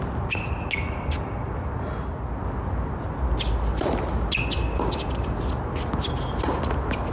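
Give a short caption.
Tennis ball being struck by rackets and bouncing on a hard court during a singles rally.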